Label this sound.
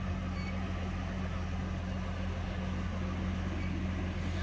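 truck engine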